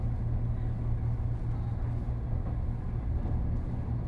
Yangmei - TRA
from Puxin Station to Yangmei Station, Sony PCM D50+ Soundman OKM II